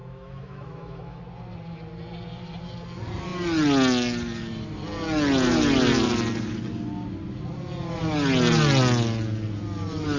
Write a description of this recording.
moto grand prix free practice two ... maggotts ... dpa 4060s to Zoom H5 ...